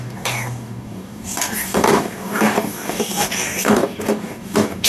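Hard plastic toy animal figurines knocking and clacking against a tabletop as they are picked up and set down, a series of irregular short taps.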